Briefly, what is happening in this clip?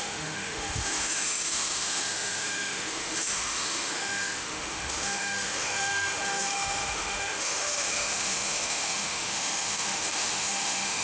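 Samsung Jet VS70 cordless stick vacuum running steadily on medium power, with its brush roll turning on carpet. It makes a strong hiss and a steady whine, with a few sharp clicks here and there.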